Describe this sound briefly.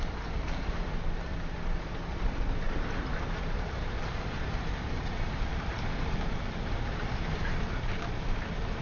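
Heavy diesel engine running with a low rumble.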